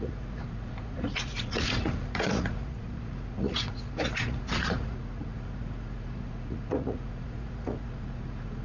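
Tarot cards being handled on a cloth-covered table: cards slide and tap as they are lifted and laid down, in two short flurries, then two light single taps near the end.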